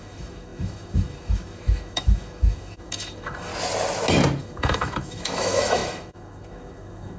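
Six soft low thumps, about two and a half a second, as crumble topping is shaken from a glass bowl. Then a metal muffin tin scraping and clattering as it is slid across the countertop, with one sharp clack as it is set down.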